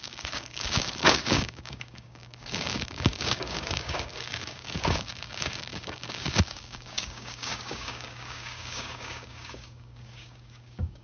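Plastic bread bag crinkling and crackling as it is handled and opened, with several sharp loud crackles. The crinkling dies away about nine seconds in, leaving a steady low hum and a couple of knocks near the end.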